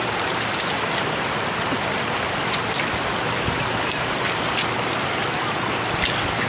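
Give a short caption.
Shallow floodwater running over a road, a steady rushing of water, with scattered short splashes as hands slap into the water to grab catfish.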